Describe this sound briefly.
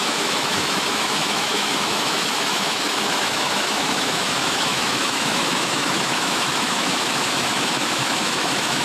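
Small waterfall cascading over rocks: a loud, steady rush of splashing water.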